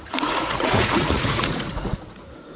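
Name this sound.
fish splashing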